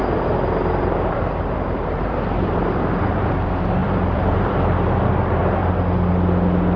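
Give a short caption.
Large twin-turbine military transport helicopter flying low nearby: a steady, heavy rotor sound with a thin, high turbine whine over it.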